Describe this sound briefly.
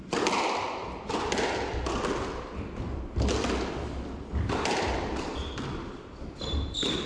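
A squash rally.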